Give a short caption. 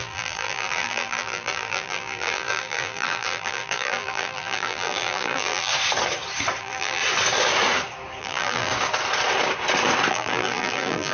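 Scissors snipping through a sheet of paper, cutting out a traced circle: a run of irregular sharp blade clicks over paper rustling.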